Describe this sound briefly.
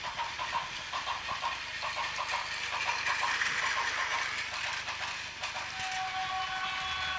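Battery-powered Plarail toy train running on plastic track.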